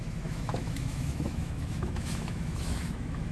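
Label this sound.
boat engine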